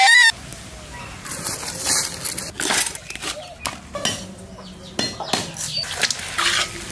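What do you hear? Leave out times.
A country chicken squawking loudly in several separate calls.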